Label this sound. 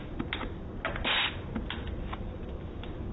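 spray bottle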